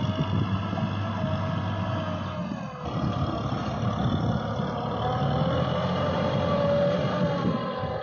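Kubota tractor's diesel engine running under load as it drives a rotary tiller through dry soil. The engine's pitch wavers up and down, and the sound changes abruptly about three seconds in.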